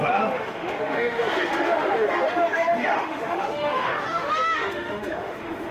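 Many voices, children's among them, chattering and overlapping at once, with a high rising squeal about four and a half seconds in.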